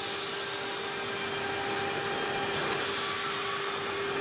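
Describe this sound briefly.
CNC router spindle running with a steady whine while milling round holes in a white foam slab.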